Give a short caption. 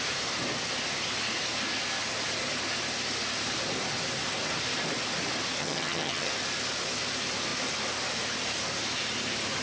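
Wood chipper running under load, a steady, dense rushing noise as wood chips are thrown out of its discharge, with a low steady hum underneath.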